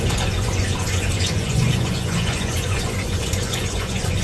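A steady rushing noise, with faint repeated clicks of a Logitech G102 mouse's main button, its newly replaced Kailh switch, being tested.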